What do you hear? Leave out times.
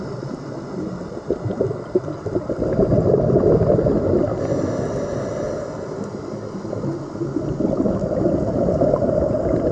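Scuba diver breathing through a regulator underwater: four long bursts of exhaled bubbles gurgling out, with a faint whistling hiss of the regulator on each inhale between them.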